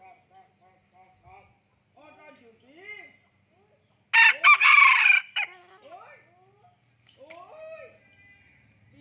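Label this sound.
junglefowl rooster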